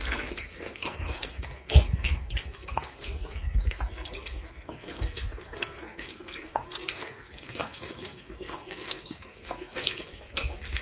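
A spoon scraping and knocking against the inside of a metal pot while stirring cooking water apple jam: irregular clacks, a few louder ones about two seconds in. A faint steady high whine sits underneath.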